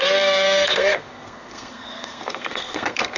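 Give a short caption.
Motorised keypad deadbolt running after its lock button is pressed.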